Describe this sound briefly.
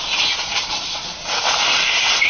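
Handheld upholstery steamer hissing as it jets steam onto a sundeck cushion seam to soften it and help it set down flat.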